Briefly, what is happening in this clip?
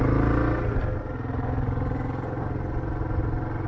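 Motorcycle engine running under way, its revs rising and falling several times as the bike speeds up and slows.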